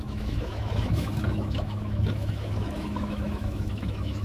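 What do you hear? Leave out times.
Water lapping and sloshing against a boat's hull, over a steady low hum.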